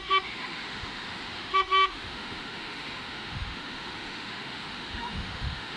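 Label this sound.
car horn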